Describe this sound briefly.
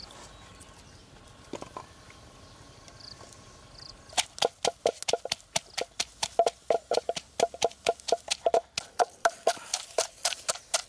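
Wooden pestle pounding in a wooden mortar.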